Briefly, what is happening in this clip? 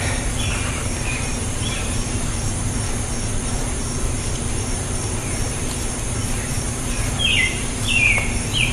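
Outdoor ambience.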